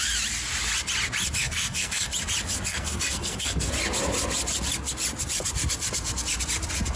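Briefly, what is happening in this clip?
Stiff-bristled tyre brush scrubbing a wet, snow-foamed car tyre in rapid back-and-forth strokes.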